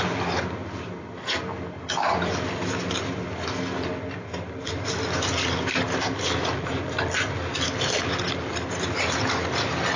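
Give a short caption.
Small scissors snipping through tape and tissue-paper wrapping, mixed with the rustle and crinkle of paper being pulled open: faint, scattered clicks and scrapes.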